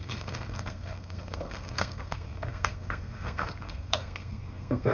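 Crinkling and scattered short clicks as jewelry pieces and their packaging are handled, over a low steady hum.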